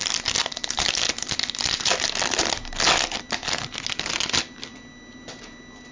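Trading card pack wrapper crinkling and tearing for about four and a half seconds, then stopping. A faint steady high-pitched whine from a PC fan runs underneath.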